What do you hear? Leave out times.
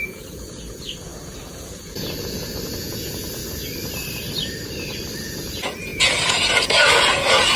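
Rural outdoor ambience with birds chirping now and then and faint rustling and tapping of grape leaves being stacked by hand.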